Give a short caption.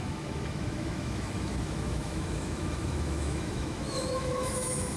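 Double-deck electric passenger train running past along the platform: a steady heavy rumble of wheels and motors.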